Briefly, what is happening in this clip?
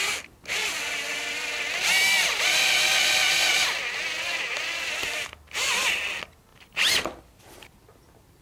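Cordless drill running, drilling a hole through plastic motorcycle fairing.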